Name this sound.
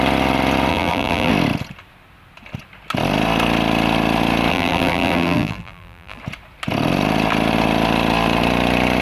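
brush cutter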